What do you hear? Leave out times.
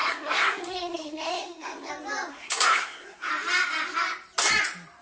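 Voices of a group of young children and a woman, with several sharp hand claps among them.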